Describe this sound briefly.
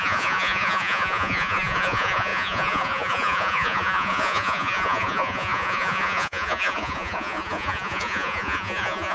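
A large flock of young chickens, about 40 days old, clucking and cheeping all together in a dense, continuous chatter.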